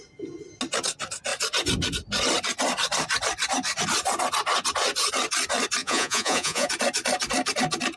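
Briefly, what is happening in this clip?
Flat pink shalestone slabs scraped across one another.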